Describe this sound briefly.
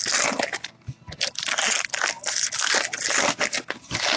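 Foil baseball card pack wrappers being torn open and crinkled, a rustling crackle that comes in four or so bouts with short pauses between.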